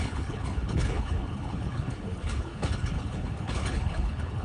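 Passenger train coach running on the track, heard beside an open window: a steady rumble with irregular sharp clacks of the wheels over the rails.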